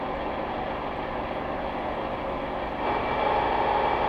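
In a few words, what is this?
drill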